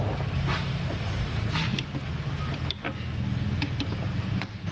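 A steady low mechanical drone, like a motor running in the shop, with a few sharp metallic clinks from hand tools and bolts being worked.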